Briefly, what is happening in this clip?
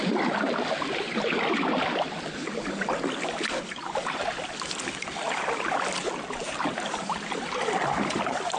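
Kayak being paddled through water.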